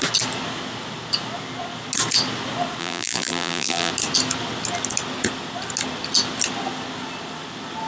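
Scattered sharp clicks from a computer mouse and keyboard, several in quick clusters, over a faint low hum.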